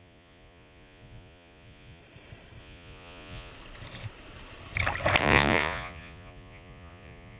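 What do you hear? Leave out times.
Surf water sloshing around a waterproof action camera held at the water's surface.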